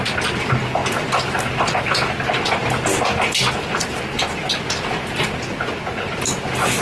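Craft knife cutting a paper pattern strip on a cutting mat: faint, irregular scratchy ticks, with the paper handled and turned partway through.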